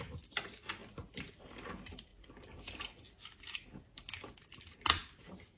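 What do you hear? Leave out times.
Small plastic Transformers toy being transformed by hand: its jointed parts give a run of light, irregular clicks and snaps as they are moved into place.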